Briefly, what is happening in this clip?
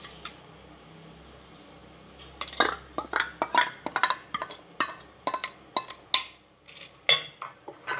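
A ladle clinking and scraping against a stainless steel bowl while tossing a potato and nimki salad: a run of sharp clinks.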